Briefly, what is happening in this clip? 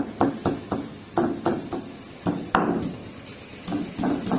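Stone pestle of a sil-batta held upright and pounded on the grinding slab, crushing garlic and ginger into masala.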